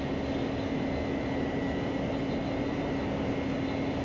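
Steady mechanical hum of a large machine running without change: one constant low tone over a dense rumble.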